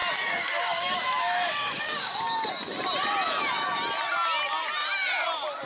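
Many high-pitched children's voices shouting and chattering at once, overlapping into a loud babble.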